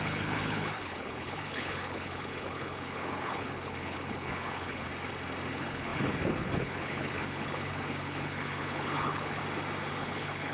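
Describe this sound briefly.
Old BMW motorcycle engine running at a steady road speed, heard from on the bike through wind and road noise.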